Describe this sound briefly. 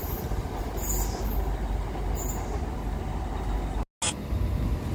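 Electric passenger train running along the track as it pulls away, a steady low rumble.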